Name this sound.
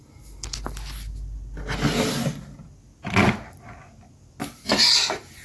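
rubbing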